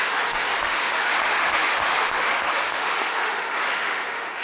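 Audience applauding: dense, even clapping that fades near the end. During the first three seconds, regular low knocks come about three a second close to the microphone.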